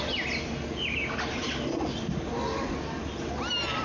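Short, high chirping calls repeated several times, falling in pitch, and a longer pitched call near the end that rises and then holds steady.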